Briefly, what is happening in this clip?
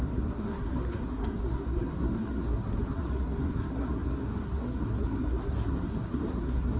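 Steady low rumble of trains heard from inside a railway carriage through its closed window, with a faint steady whine and a few light ticks.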